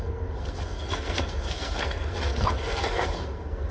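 Small plastic tubestock pots and seedling foliage being handled: faint rustling and light clicks through the middle, with one sharper click a bit under three seconds in, over a low steady rumble.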